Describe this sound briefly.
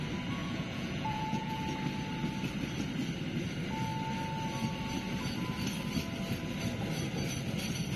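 Passenger train coaches rolling past: a steady rumble of steel wheels on the rails.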